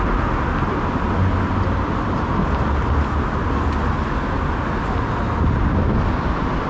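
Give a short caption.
Urban street traffic noise.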